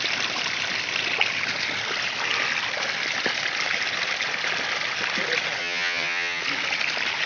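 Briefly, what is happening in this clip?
Muddy water gushing steadily through a gap in an earthen bank and spilling into a pool, a continuous rushing, gurgling flow.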